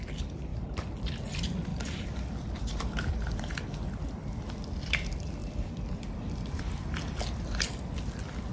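Juicy roast bucket chicken being torn apart by hand: wet squishing and tearing of skin and meat, with scattered small crackles and two sharper snaps about four and a half and seven and a half seconds in.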